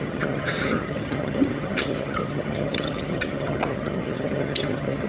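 Wet mouth sounds of someone eating braised pig's trotters: lip smacking and sucking sauce off the fingers, with a few sharp clicks, the loudest about three and a half seconds in.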